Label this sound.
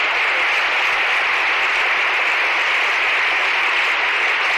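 applause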